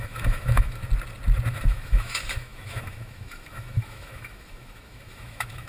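Footsteps and gear handling picked up by a body-worn camera as the player moves, with low thuds for the first two seconds or so that then die down, and a few sharp clicks.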